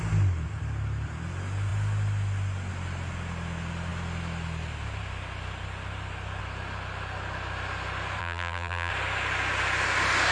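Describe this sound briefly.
Honda Civic EK's swapped K20 inline-four engine: its pitch falls steadily as the revs drop after a pull.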